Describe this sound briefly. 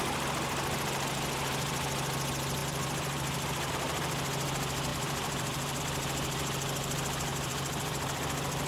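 Helicopter in flight heard from inside its cabin: a steady drone of rotor and engine with a strong low hum.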